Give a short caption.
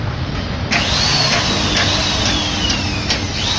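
Coach-building workshop noise.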